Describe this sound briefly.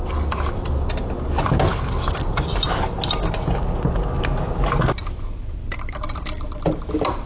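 Scattered light clicks and taps of small metal and plastic parts as a carburetor is fitted by hand onto a chainsaw engine.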